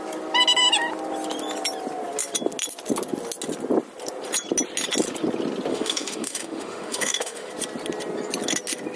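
Light metallic clicks and clinks as a try square and marker are set against and moved along a thin steel square tube while a cut line is marked. A brief ringing tone sounds about half a second in.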